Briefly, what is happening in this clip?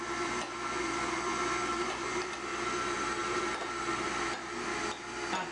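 A small electric motor running with a steady, even-pitched hum.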